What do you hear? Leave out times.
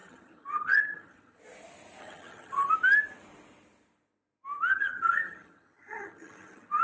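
A man whistling: several short phrases of mostly rising notes with brief pauses between them.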